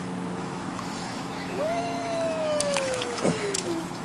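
A single drawn-out, voice-like call that starts about halfway in and falls slowly in pitch over about two seconds, with a few soft clicks near its end.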